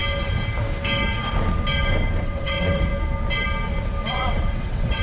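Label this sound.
locomotive bell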